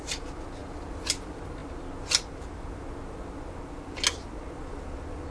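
Hockey trading cards being slid one at a time from the front of a stack to the back, each card giving a short, sharp swish: four swishes, the first three about a second apart and the last after a longer gap. A faint steady low hum lies underneath.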